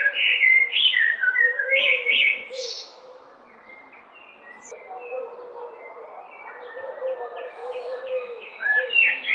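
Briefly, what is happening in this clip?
Male common (Eurasian) blackbird singing: mellow fluted warbled phrases, each running up into a high, squeaky twitter.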